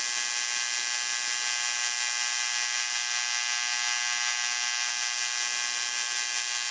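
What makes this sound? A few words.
welding arc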